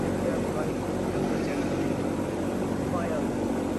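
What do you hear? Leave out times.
A steady engine drone.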